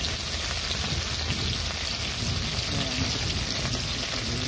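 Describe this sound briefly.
Beef chilli burgers sizzling as they fry, a steady loud hiss with fine crackling throughout.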